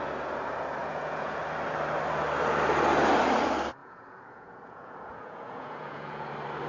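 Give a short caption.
Mercedes-Benz E-Class All-Terrain estate driving towards the microphone, its engine and tyre noise swelling as it comes close.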